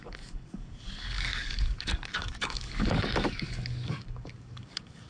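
Handling noise from a kayak angler working a spinning rod and reel: scattered clicks, rustles and light knocks, with one heavier thump about halfway through.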